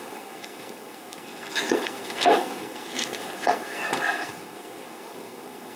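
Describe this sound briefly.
Carving knife slicing through a bone-in roast pork with a crisp glazed crust, giving faint, irregular scrapes and taps from the blade and carving fork against the meat and the wooden cutting board.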